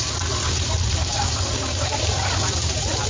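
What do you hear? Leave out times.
Sliced carrots, onion and bell pepper sizzling quietly in a steel wok, with scattered small crackles.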